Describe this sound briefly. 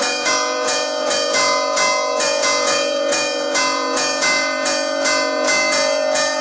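Three church bells (G#3, C4, D#4) heard at close range in their bell chamber, ringing in the Umbrian 'rinterzo' style. The two smaller bells are struck in a rapid, rhythmic chime.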